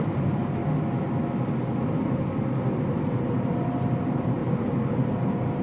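Combine harvester running steadily, heard from inside its cab: an even engine and machinery drone with a faint steady whine.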